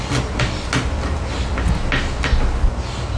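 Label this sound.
clicks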